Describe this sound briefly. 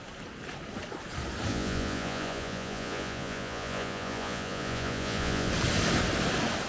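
Small sea waves breaking in the shallows and washing up over a sandy beach.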